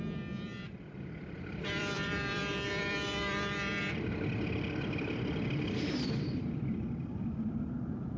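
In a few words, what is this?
ship horn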